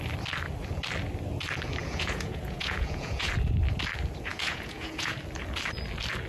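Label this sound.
footsteps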